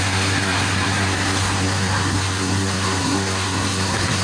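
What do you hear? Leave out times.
Small stream flowing over rocks, giving a steady rushing noise, with a steady low hum underneath.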